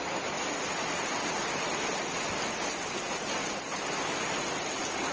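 Heavy rain pouring down steadily onto corrugated metal roofs, a dense even hiss.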